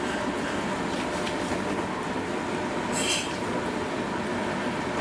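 Meitetsu electric train heard from the cab, rumbling steadily as it runs slowly along a station platform. A brief high squeal sounds about three seconds in.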